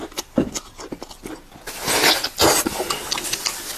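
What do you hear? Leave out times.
Close-miked eating sounds: irregular wet chewing and biting as braised meat is gnawed off the bone, with soup being spooned and sipped.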